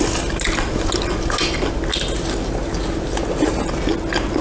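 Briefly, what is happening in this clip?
Crispy fried chicken being bitten into and chewed close to a microphone: irregular sharp crunches of the fried batter between chewing.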